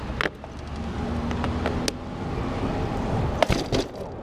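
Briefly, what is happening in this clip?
Road ride heard from a bicycle-mounted camera: steady low rumble of wind and tyres with road traffic, broken by several sharp clicks and knocks from the bike.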